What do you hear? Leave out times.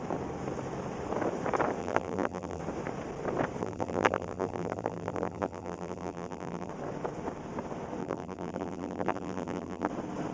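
Plymouth Road Runner's 440 V8 heard from inside the cabin on the road.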